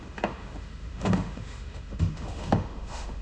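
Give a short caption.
A hand Phillips screwdriver turning screws into an RV door's window frame: a few sharp clicks and knocks as the screw bites.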